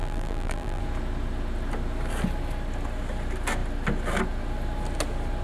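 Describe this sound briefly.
Vehicle engine idling with a steady hum, under short scattered rubs and clicks of a rope being pulled tight and knotted as a load is tied down on the back of a ute.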